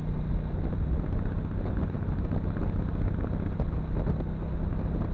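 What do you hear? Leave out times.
1997 Ducati 900SS's air-cooled 90-degree V-twin running on the move at a steady pitch, its note growing stronger and easing off several times as the throttle is opened and closed, with wind noise on the microphone.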